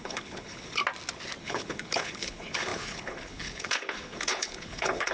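Irregular metal knocks and clunks, about six of them, as an AC condenser's compressor is worked loose from its mounting feet on the unit's base pan. The loudest knock comes a little after the middle.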